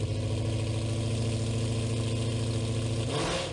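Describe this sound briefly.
A combustion engine starts up and settles into a lumpy idle.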